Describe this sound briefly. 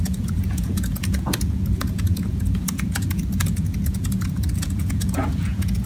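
Typing on laptop keyboards.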